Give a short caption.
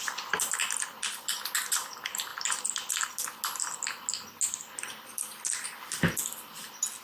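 Kitten eating wet weaning food from a bowl.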